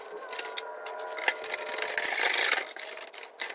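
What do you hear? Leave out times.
Hand-tool woodworking on a dresser's drawer frame.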